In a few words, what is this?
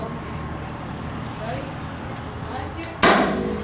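powder cannon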